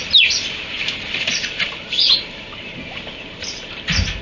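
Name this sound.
bird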